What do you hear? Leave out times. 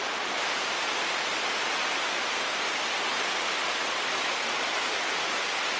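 A steady, even hiss that holds at the same level throughout, with no other distinct sounds.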